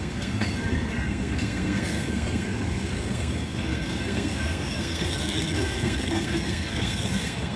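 Freight train cars rolling slowly past through a grade crossing: a steady, loud rumble of wheels on rails, with a thin high squeal held over it.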